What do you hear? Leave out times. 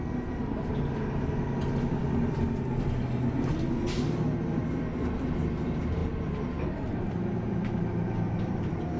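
A 2015 NovaBus LFS city bus with a Cummins Westport ISL-G natural-gas engine and Allison automatic transmission, heard from inside the cabin while driving: a steady engine drone that rises and falls gently in pitch with road speed.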